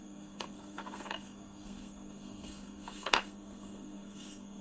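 Small metal parts of a spinning reel's one-way roller clutch being handled and set down on a wooden table: a couple of light clicks and a short rattle about a second in, then one sharper click just past three seconds. A steady low electrical hum runs underneath.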